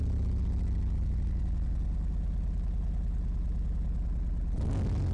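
Stock Harley-Davidson Tri Glide Ultra V-twin engine idling just after being started, with a steady, loud low pulse. Near the end the sound turns rougher and noisier.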